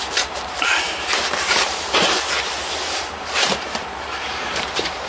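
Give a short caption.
Cardboard boxes being handled and slid against each other: scattered rustles, scrapes and light knocks, over the steady noise of an electric fan.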